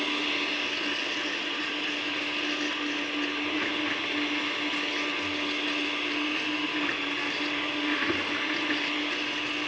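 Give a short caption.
Countertop blender with a glass jar running steadily with a constant motor hum, blending a thick cheese-and-yellow-chili sauce while oil is added through the lid to emulsify it.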